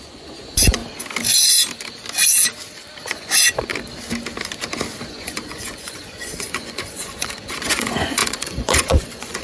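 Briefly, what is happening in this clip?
Thin split-bamboo strips being woven by hand, rustling, scraping and clicking against each other, with a few sharper knocks.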